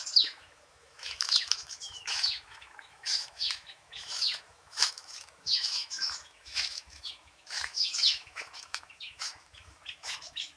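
Birds chirping faintly, many short, high calls repeated one after another.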